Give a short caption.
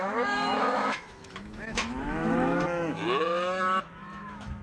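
A herd of penned cattle bawling and mooing, many long calls overlapping one another.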